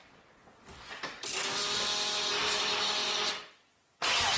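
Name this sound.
car engine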